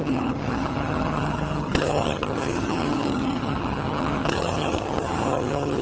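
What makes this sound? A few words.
car exhaust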